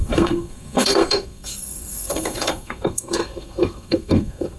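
Small clicks, knocks and a brief scrape of hands working on parts inside an open Amiga 2000 computer case, a cluster of sharper clicks about a second in.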